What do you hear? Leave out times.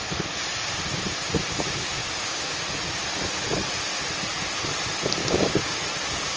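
Fairly strong onshore wind buffeting the microphone over the steady wash of small surf breaking on a sandy beach, with a few sharper gusts.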